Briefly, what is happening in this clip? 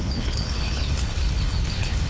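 A metal grill set down over a wood fire on stones, giving a few scattered light clinks and knocks over a steady low outdoor rumble.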